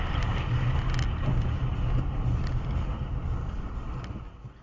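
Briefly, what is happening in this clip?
Steady road and engine rumble inside a moving car's cabin.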